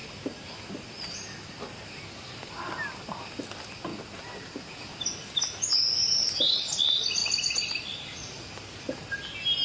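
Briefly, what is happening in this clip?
Birds calling.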